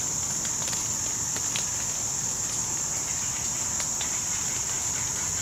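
Steady chorus of insects: one continuous high-pitched trill with no breaks, and a few faint clicks.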